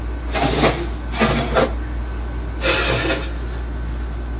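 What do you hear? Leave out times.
Handling noises from a steel smoker: several short scraping and rubbing sounds as the grates and lid are moved.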